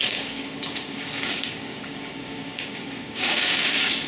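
Plastic bread-roll bag crinkling and rustling as it is handled, in a few short bursts with a louder rustle near the end.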